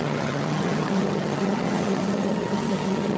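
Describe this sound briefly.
Motor yacht engines running as Azimut flybridge yachts pass at cruising speed: a steady drone with a few held tones over the rush of water from the hulls and wakes.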